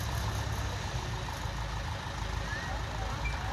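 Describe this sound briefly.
Diesel engines of hydra mobile cranes running steadily during a truck recovery lift.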